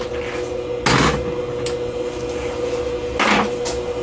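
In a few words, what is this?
impact wrench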